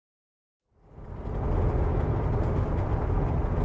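Steady low rumble of a vehicle driving, engine and road noise heard from inside the cab, fading in about a second in.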